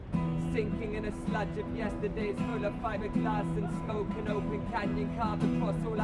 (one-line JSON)
{"title": "Place Jean Jaurès", "date": "2011-10-21 12:06:00", "description": "A Band of Buriers / Happening N°1 / Part 6", "latitude": "43.30", "longitude": "5.39", "altitude": "53", "timezone": "Europe/Paris"}